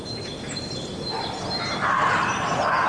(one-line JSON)
{"title": "Rue Keyenbempt, Uccle, Belgique - finally peace 3", "date": "2020-03-08 10:20:00", "latitude": "50.79", "longitude": "4.32", "altitude": "32", "timezone": "Europe/Brussels"}